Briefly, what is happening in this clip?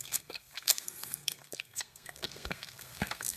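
Biting and chewing a key-shaped chocolate, heard as a dense run of short clicks and snaps mixed with wet mouth sounds.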